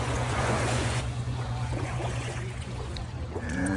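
Steady noise of sea surf and wind on the microphone, heavier for about the first second before dropping off abruptly. A short voiced hum near the end.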